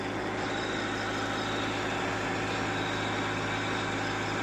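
Yanmar 4TNV98 four-cylinder diesel engine of a 35 kVA silent-canopy generator running steadily at normal speed just after starting, with no change in speed or loudness.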